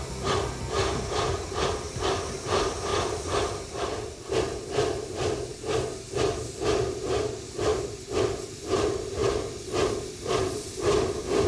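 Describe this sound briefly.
Narrow-gauge steam locomotive working slowly, with a steady, regular beat of exhaust chuffs over continuous steam hissing.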